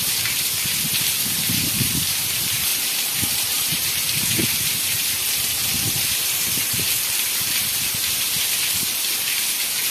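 Steady rain hiss, with drips from a roof edge landing close by as scattered soft thuds.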